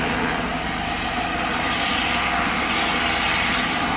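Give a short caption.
A train running along the line in the valley: a steady rumbling drone with a low hum, without a clear exhaust beat.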